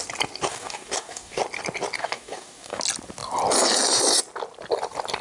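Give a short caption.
Close-miked wet chewing of jajangmyeon noodles in black bean sauce with seafood, a dense run of small sticky clicks.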